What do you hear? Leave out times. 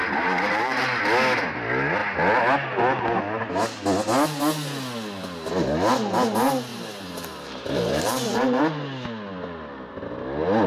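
Enduro dirt bike engines revved hard in repeated short bursts, the pitch rising and falling again and again as the bikes are pushed and ridden up a steep, slippery trail.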